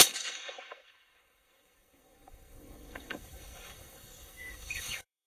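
A single suppressed shot from a 7mm Remington Magnum rifle fitted with an ATEC H2 suppressor, shortened by one module and with a brake end cap. The shot comes about a quarter second in: a sharp crack with a short tail that dies away within a second. After it there is low outdoor background with a few faint chirps, and then the sound cuts off abruptly near the end.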